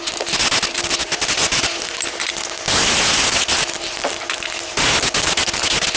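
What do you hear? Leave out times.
Aerosol spray can of red oxide primer hissing in many short bursts as it coats a cast-iron engine crankcase.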